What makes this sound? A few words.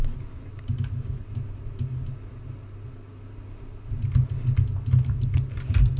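keyboard and mouse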